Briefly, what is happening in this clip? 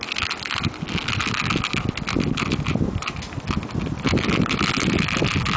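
Persian kittens scrabbling on a bedsheet.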